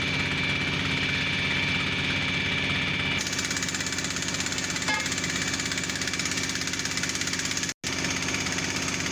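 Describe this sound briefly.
Engine of a trailer-mounted borehole drilling rig running steadily under drilling work.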